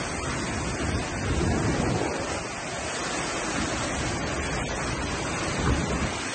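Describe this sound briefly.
Tornado-strength wind blowing hard and steadily, with gusts buffeting the microphone.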